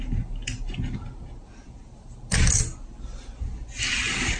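Plastic Cobi building bricks being handled: a few faint ticks, a sharp double clack about two seconds in, then about a second of rustling as loose pieces are searched through.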